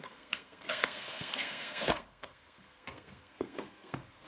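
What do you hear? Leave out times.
Cardboard graphics card box being handled: scattered taps and clicks.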